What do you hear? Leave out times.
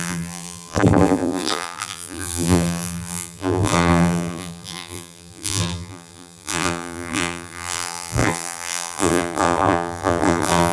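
Sheet-metal rear panel of a Whirlpool washer cabinet being handled, fitted and screwed back in place: scattered sharp metal knocks and clicks with rattling in between and short quiet gaps.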